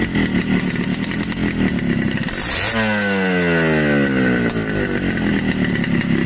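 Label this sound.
motorcycle engine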